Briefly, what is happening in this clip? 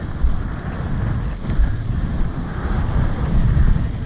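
Strong gusting wind of about 30–40 knots buffeting the microphone: a rough, low rumble that swells and drops with each gust.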